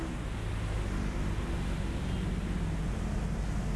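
Heavy rain falling steadily, a loud even hiss.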